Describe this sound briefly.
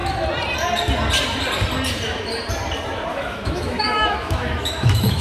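A basketball dribbled on a hardwood gym floor, thudding repeatedly under the chatter and shouts of the crowd and players, echoing in the gymnasium.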